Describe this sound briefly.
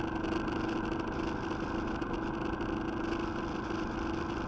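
Motorcycle engine running steadily under way, heard from an onboard microphone with wind and road noise. The engine note shifts slightly a few times without any sharp revving.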